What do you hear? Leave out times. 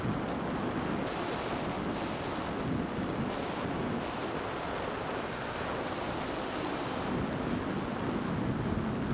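Steady, loud rush of wind buffeting the microphone of a camera mounted on the nose of an RC foam model plane in flight.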